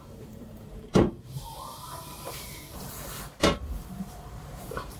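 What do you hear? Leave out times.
Steel barrel smoker being shut.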